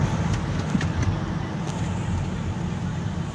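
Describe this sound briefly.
Steady low rumble of a car driving, heard inside the cabin: engine and road noise.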